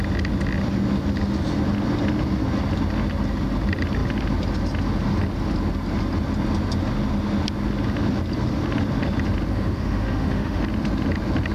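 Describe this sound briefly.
Steady road and engine noise of a moving car heard from inside the cabin.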